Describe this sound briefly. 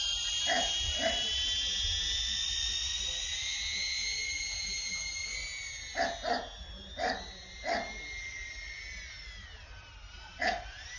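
A DJI Avata drone's propellers whine steadily, several high tones whose pitch slowly rises and falls. Over the whine a dog barks in short bursts, often two at a time.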